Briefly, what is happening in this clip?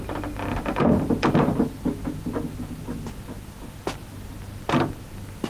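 A scattering of short, sharp knocks and clicks.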